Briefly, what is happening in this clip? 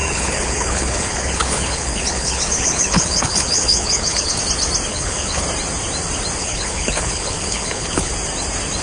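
Insects chirping in a steady high-pitched outdoor chorus, with faint scattered clicks.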